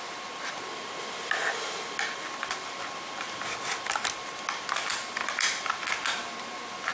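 Calculator keys being pressed: a few separate clicks at first, then a quicker run of key presses in the second half.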